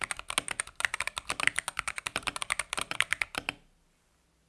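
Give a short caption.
Typing on a Womier K87 mechanical keyboard with Gazzew Boba U4T tactile switches, XDA PBT keycaps, a taped and foam-lined case and lubed stabilizers.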